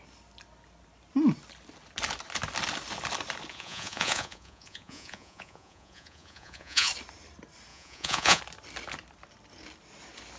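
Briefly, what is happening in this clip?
Lay's Nashville Hot Chicken potato chips crunching as they are bitten and chewed.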